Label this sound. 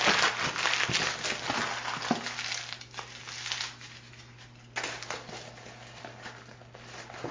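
paper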